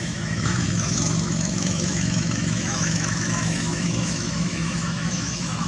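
A steady low hum of an engine running, with faint high chirps now and then above it.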